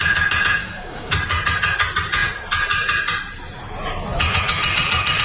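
Pneumatic impact wrench hammering on a fastener of a Toyota Land Cruiser's front lower control arm, in four bursts of a second or so each with short pauses between, a ringing metallic tone running through the rapid blows.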